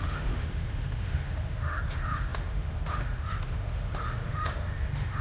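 Crows cawing repeatedly in short runs of two or three calls, over a steady low rumble.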